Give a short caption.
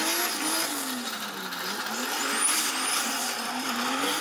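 Drift car engine revving up and down over and over as the throttle is worked through a slide, with tyres squealing and skidding.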